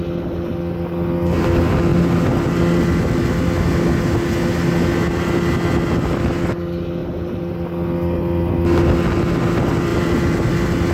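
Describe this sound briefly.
Small battery-powered motor of a toy plastic speedboat running, a steady buzzing whir as it drives the boat's propeller.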